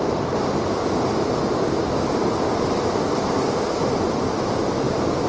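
Tall waterfall's water falling steadily into its plunge pool: an even, unbroken rushing.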